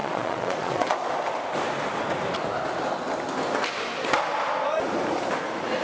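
Skateboard wheels rolling over a tiled concrete floor, with several sharp clacks of the board, the loudest a little past three and a half seconds in.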